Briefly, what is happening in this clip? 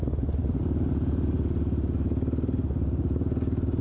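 ATV engine running at a steady pitch while being ridden.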